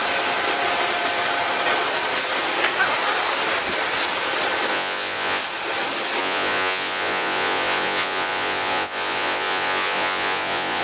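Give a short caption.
Clear plastic roll film rustling and rubbing as it is pulled over a packaging machine's forming collar by hand, over a steady rushing workshop noise with faint hums.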